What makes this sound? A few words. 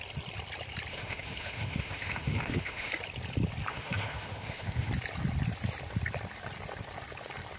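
water splashing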